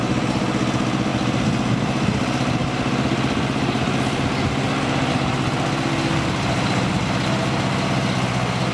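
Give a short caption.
Diesel engine of a heavy-haulage tractor unit running steadily at low revs as it slowly manoeuvres a low-loader trailer.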